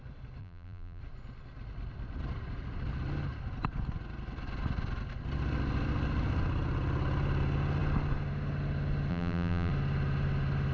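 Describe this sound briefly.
Harley-Davidson Sportster 883's air-cooled V-twin engine running steadily under way, heard from the rider's seat.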